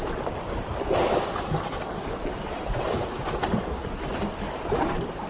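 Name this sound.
wind and waves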